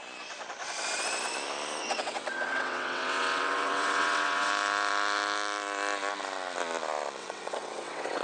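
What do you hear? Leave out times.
Nitro RC motorbike's OS .20 two-stroke glow engine, screaming at high revs. Its pitch rises and falls several times as the throttle opens and closes and the bike laps past, with short dips in volume between passes.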